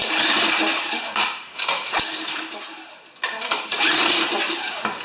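Recoil starter of a Tecumseh vertical-shaft small engine pulled twice, the engine whirring over on each pull without firing. A few sharp clicks come between the pulls. The engine won't start even with fuel squirted into it.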